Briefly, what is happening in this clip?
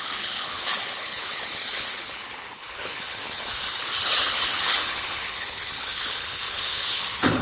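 Garden hose spray nozzle on a soft wash setting, water spraying steadily onto the fins of an air conditioner's outdoor condenser coil: a steady hiss that rises and falls in loudness.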